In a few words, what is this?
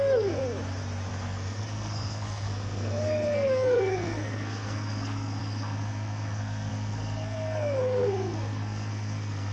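animal call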